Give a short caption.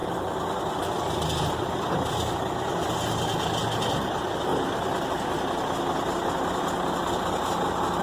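Ford L8000 truck engine idling steadily.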